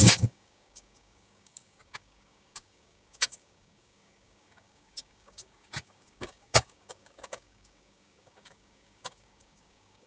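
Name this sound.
screwdriver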